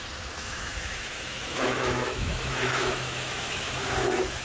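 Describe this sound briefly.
Ryobi 1600 PSI electric pressure washer running, its motor humming under the hiss of the water spray hitting a car's door panels and tyre.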